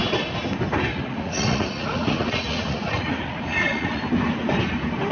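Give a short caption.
A passenger train's coach wheels running on the rails as the train pulls out, clattering over rail joints and points.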